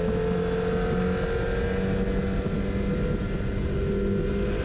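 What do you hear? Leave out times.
Kawasaki ZX-7R's inline-four engine running hard at high revs on track, with wind rushing loudly past the bike.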